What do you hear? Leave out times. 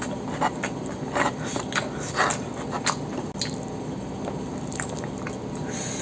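Close-miked chewing of hand-fed mouthfuls of rice and pecel (vegetables in peanut sauce), with scattered short wet clicks and small crunches. A faint steady hum runs underneath.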